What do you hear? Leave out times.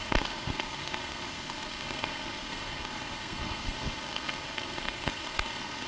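Steady hiss and crackle of an old film soundtrack with no recorded sound on it.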